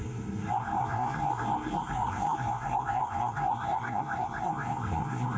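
Ambulance siren giving a fast, repeating rising whoop, about four sweeps a second, starting about half a second in. Low street-traffic rumble runs underneath.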